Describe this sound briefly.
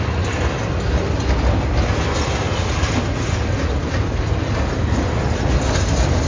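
Freight train boxcars rolling past at steady speed.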